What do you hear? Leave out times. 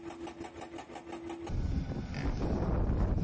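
A hydraulic breaker hammer on an excavator pounds rock in rapid, evenly spaced blows over a steady engine tone.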